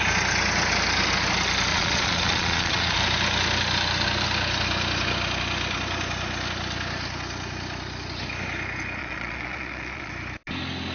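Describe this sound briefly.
Massey Ferguson 241 DI tractor's three-cylinder diesel engine running steadily as it pulls a sowing implement through the soil.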